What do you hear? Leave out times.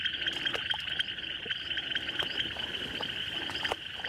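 A dense chorus of many small frogs calling together, a steady high trill throughout, with a few scattered short clicks.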